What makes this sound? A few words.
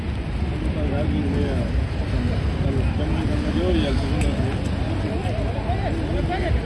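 players shouting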